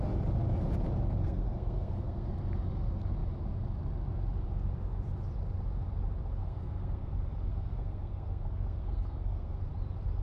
Soundscapes > Urban
AMB EXT Autovia Camiones camino a Linares 250529 01
Exterior Ambience in front of the highway. You can hear people aproaching to their car, closing the door and leave. Also trucks on the left or behind the recorder. Recorded using Sony PCM M10's internal mics with Rycote fur.
road, coches, camiones, autovia, ambience, highway